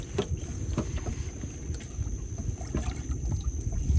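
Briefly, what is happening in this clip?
Shallow water sloshing and splashing around a wading person throwing a cast net.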